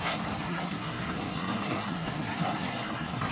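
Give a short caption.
Fast water rushing steadily through a stone-walled concrete irrigation channel.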